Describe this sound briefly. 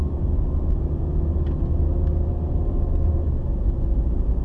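Car engine and road noise heard from inside the cabin while driving: a steady low rumble with a faint engine hum over it.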